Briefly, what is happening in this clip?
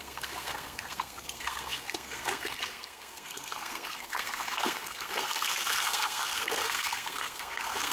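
Hands sloshing and splashing in shallow muddy water while groping in the mud for fish.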